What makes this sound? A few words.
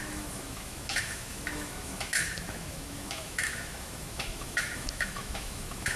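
footsteps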